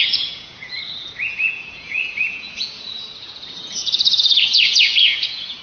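Birdsong: bursts of rapid high trills at the start and again about three and a half seconds in, with softer chirps between.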